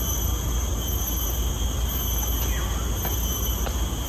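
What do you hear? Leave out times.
Steady high-pitched insect buzzing, continuous through the whole stretch, over a low rumble.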